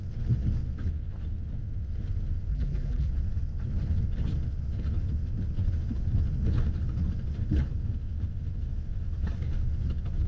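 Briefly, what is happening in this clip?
Road noise inside a moving coach bus: a steady low rumble of the engine and tyres, with a few light knocks from the road.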